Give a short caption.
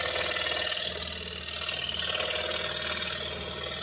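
Pegas scroll saw running steadily, its No. 3 reverse-tooth blade cutting through a thin wooden key fob blank.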